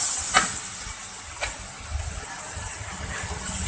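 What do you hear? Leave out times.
Chopped onion sizzling as it drops into hot coconut oil in a nonstick frying pan, the hiss starting at once.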